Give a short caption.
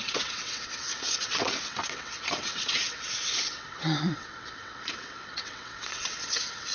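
Pages of a handmade paper journal being turned and handled.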